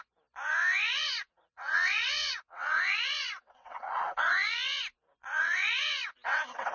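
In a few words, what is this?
animal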